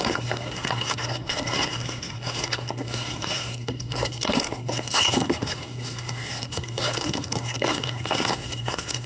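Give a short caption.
Paper being folded and creased by hand.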